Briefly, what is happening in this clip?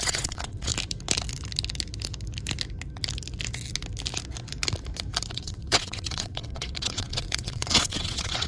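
Foil wrapper of a 2022 Upper Deck AEW trading-card pack being torn open and crumpled by hand.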